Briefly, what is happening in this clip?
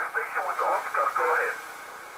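Single-sideband voice from a Yaesu FT-1000MP Mark V transceiver's speaker on 10 metres.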